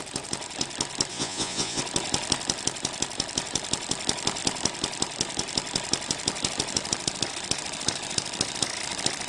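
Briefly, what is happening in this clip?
M94 model hit-and-miss engine started by hand-spinning its flywheels.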